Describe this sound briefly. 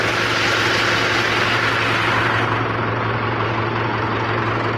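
Mahindra tractor's diesel engine idling steadily.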